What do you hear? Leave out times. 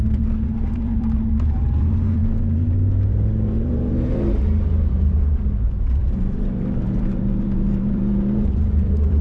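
Third-generation Pontiac Firebird's engine running hard through an autocross course, its pitch climbing under throttle and dropping back again and again.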